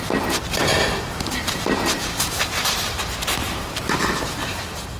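A few sharp, irregular knocks over a faint background, fading out and cutting to silence near the end.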